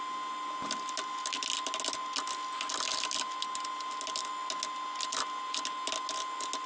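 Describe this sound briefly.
Computer keyboard being typed on.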